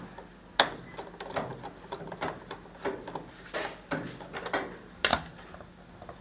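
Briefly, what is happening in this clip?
Irregular clicks, taps and scrapes of a screwdriver and pry tool on the plastic top frame of an LG Inverter washing machine as screw-cover caps are pried off.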